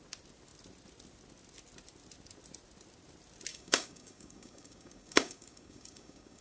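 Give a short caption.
Campfire burning: wood crackling with frequent small snaps over a low steady hiss, and a handful of louder pops scattered through.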